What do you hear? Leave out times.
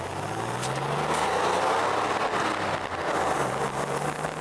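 Porsche 911 Carrera 2S's air-cooled flat-six accelerating through the gears, heard from inside the cabin.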